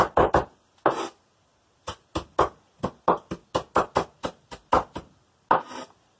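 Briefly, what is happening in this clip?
Knife chopping fresh cilantro on a wooden cutting board.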